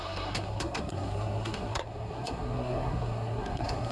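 Car engine and road noise heard from inside the cabin: a steady low hum that grows a little louder, with a few light clicks, the sharpest about halfway through.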